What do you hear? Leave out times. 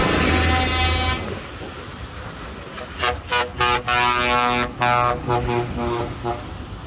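Farm tractors' diesel engines running as they drive slowly past, growing louder as each one passes.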